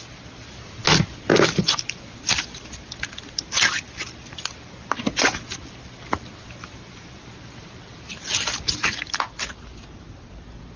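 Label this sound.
slime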